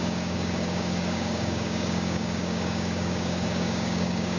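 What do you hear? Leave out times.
Single-engine light aircraft's engine and propeller heard from inside the cockpit as a steady, unchanging drone, with a low hum under a wide rush of noise.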